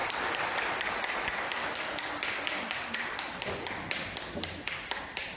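Guests' applause dying down: it thins out into scattered, separate handclaps that grow sparser and fainter.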